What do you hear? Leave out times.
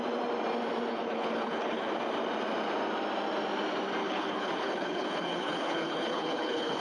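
Škoda 109E (ČD class 380) electric locomotive arriving with its train. The traction converters give a whine of several tones.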